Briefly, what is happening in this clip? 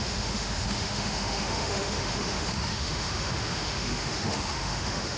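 Forest ambience: a steady, high insect buzz over a low rumble.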